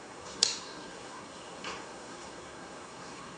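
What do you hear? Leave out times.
Knocks and clatter of waste being handled at a van's rear doors.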